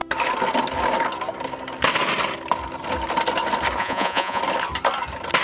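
Water splashing and dripping as handfuls of wet freshwater snails are scooped from a bowl of water and dropped into a stainless-steel bowl, their shells clattering against the metal and against each other in quick clicks.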